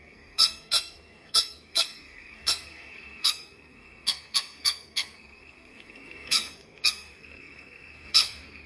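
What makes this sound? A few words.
parrot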